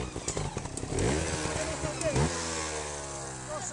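Trials motorcycle engine revving, its pitch climbing and then falling steadily away over the last second and a half.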